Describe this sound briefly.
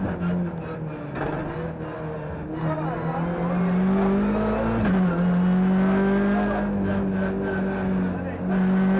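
Rally car engine heard from inside the cabin, driven hard at high revs. The pitch keeps dropping sharply and climbing back as the driver shifts gear and lifts.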